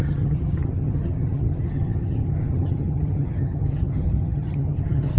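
Steady low hum of room tone, with no distinct events.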